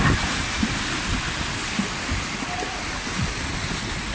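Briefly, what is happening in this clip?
Steady rush of a shallow river current, with splashing as people wade and haul flat-bottomed wooden boats upstream against it. Wind buffets the microphone in low gusts.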